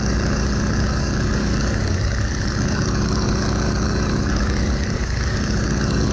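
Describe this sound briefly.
1941 Boeing Stearman biplane's radial engine running steadily in cruise flight, with propeller and slipstream wind rushing over the open cockpit.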